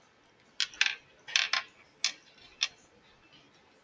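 About six short, light clicks or ticks scattered over two seconds, starting about a second in.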